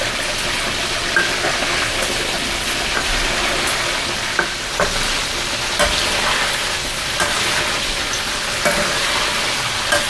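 Chicken wings deep-frying in hot oil in a wok: a steady sizzle, with sharp clicks now and then as a metal spatula stirs and knocks against the wok.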